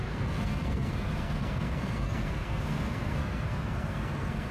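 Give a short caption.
Steady low rumble of road and engine noise heard inside a moving car's cabin at highway speed.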